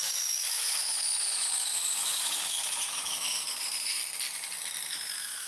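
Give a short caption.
Angle grinder running, grinding the tip of a screw to a point.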